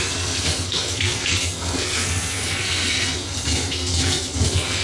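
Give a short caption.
Water spraying steadily from a handheld shower head over a cat and into a sink.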